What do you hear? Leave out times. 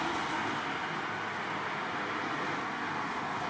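Steady road-traffic noise, an even hiss with no distinct events.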